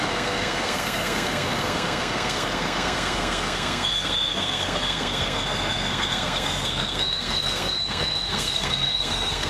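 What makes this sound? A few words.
train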